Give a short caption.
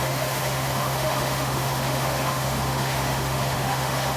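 500-bar high-pressure water-jetting pump and surface cleaner running steadily.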